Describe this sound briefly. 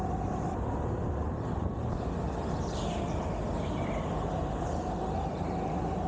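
Onboard sound of a go-kart being driven hard round an indoor track: the kart's motor makes a loud, steady drone, its pitch rising and falling a little through the corners, over a heavy low rumble.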